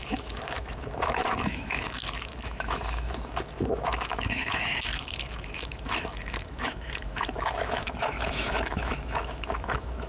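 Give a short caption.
Slurping and chewing of mouthfuls of Carbo Buldak (creamy carbonara-style fire noodle) stir-fried ramen, a dense run of short wet slurps and mouth noises.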